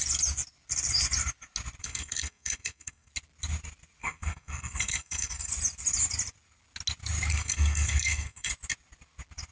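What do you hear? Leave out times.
Light clicks and rattles of a small die-cast toy car being handled and turned over in the hand, over a low rumble and hiss that cut out briefly a few times.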